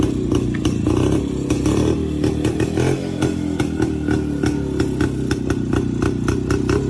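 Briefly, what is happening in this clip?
Yamaha RD350's two-stroke parallel-twin engine revved again and again, each blip rising and falling in pitch.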